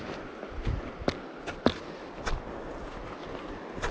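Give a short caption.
A hiker's footsteps crunching across snow, with sharp taps in between.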